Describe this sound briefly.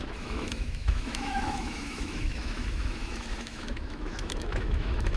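Transition Patrol Carbon mountain bike riding down a dirt trail.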